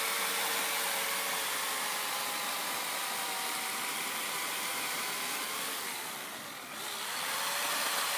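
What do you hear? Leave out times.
Corded electric chainsaw running.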